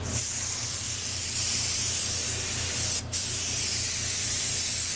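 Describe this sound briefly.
Gravity-feed paint spray gun running on compressed air, spraying clear coat as a loud steady hiss.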